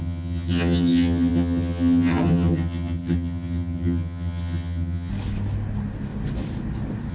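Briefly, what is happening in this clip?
Interior running sound of a 1981 LHB GT6 tram.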